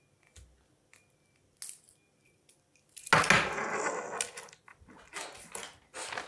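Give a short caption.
Objects being taken off and put down on a desk: a small click.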